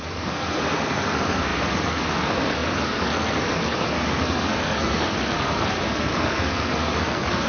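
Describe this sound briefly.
Water trickling and splashing into a shallow pool, in short takes broken by brief silent cuts.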